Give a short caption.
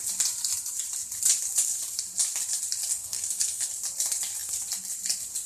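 Fried rice with cabbage and bell peppers frying in oil in a pan over high heat: a steady sizzle with many small irregular crackles.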